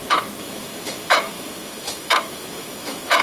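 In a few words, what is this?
clock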